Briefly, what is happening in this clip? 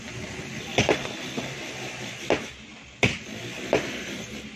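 Metal shovels and hoes striking and scraping stony soil while digging: about ten sharp clinks at uneven intervals, some with a short ring.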